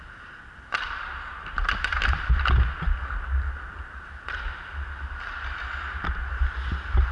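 Ice hockey play after a faceoff: a sharp crack of stick on puck about a second in, then a quick cluster of hockey sticks clacking on the puck and on each other, with skate blades scraping the ice throughout and a few scattered stick taps later.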